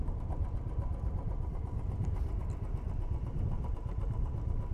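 Motorcycle engine running steadily, a loud, even low rumble.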